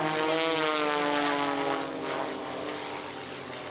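A formation of aerobatic biplanes flying past, their piston engines and propellers droning. The pitch drops as they go by, and the sound fades after about two seconds.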